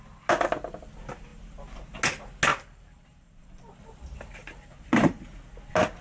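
Hollow plastic knocks and clatters as a plastic bucket and a plastic lid are handled and the lid is set down on top of the bucket: five separate knocks, the loudest the last, about six seconds in.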